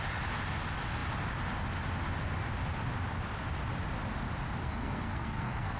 little forest near the street with bugs
walking around little forest near the street
field-recording, ambience, traffic, forest